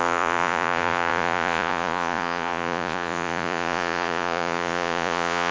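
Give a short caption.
Motor vehicles on a road.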